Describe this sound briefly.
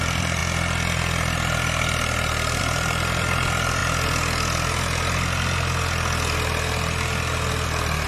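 Ghazi tractor's diesel engine running steadily under load while pulling a five-furrow plough.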